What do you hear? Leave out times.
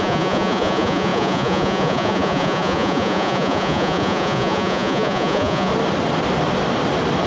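Full-scale wind tunnel running: a loud, steady rush of air with a high whine.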